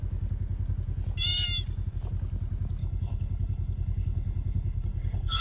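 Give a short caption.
A fawn, held in a dog's mouth, gives two loud, high-pitched distress bleats.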